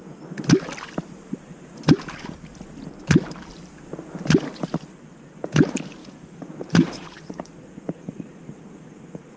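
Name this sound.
catfish clonk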